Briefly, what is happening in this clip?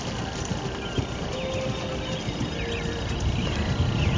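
Hooves of a ridden horse moving over grass turf.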